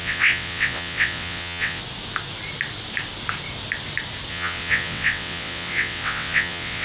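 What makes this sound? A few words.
ticking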